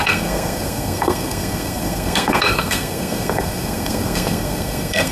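Scattered clinks and knocks of a metal utensil against a batter bowl, a few short sharp strikes with the loudest clusters near the start, around two and a half seconds in and about five seconds in.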